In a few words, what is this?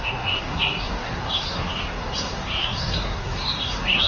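songbird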